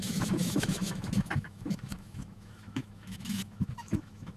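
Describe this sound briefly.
Hand pruning saw cutting through a wild olive branch: repeated rasping back-and-forth strokes in uneven bouts with short pauses.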